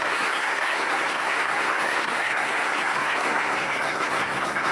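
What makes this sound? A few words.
applause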